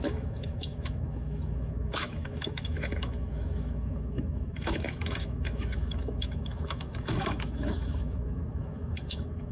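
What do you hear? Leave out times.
Scattered sharp clicks, taps and scrapes of a metal pick and fingers working on a Toyota Camry's shift-cable end and its old bushing while it is being pried out, over a steady low hum and a faint high whine.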